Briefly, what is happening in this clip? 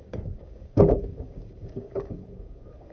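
Irregular knocks and thumps on a fishing boat as a hooked bass is played to the landing net.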